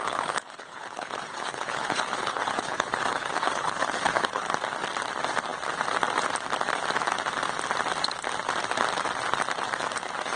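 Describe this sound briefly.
Steady rain falling, an even hiss that dips briefly a few times.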